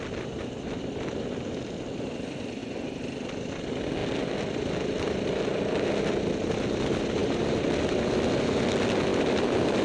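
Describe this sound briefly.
Motorcycle engine running at road speed, heard from the bike itself under heavy wind noise on the microphone.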